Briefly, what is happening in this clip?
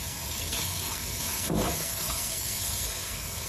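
Kitchen tap running steadily into the sink.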